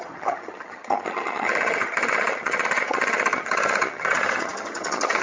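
Airsoft electric guns firing short full-auto bursts at close range. Each burst is a fast buzzing rattle of shots, and they start about one and a half seconds in and repeat about twice a second.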